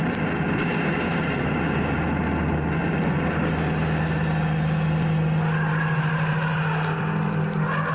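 Instrumental passage of a late-1980s rock recording: a low sustained note under a dense wash of distorted sound, with a higher line coming in about six seconds in.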